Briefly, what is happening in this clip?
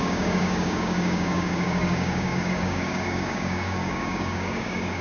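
Class 158 diesel multiple unit pulling away.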